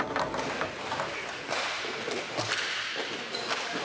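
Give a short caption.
Roller-hockey play: several sharp clacks of sticks striking the puck and the rink floor, over the steady rolling hiss of inline skate wheels on the court.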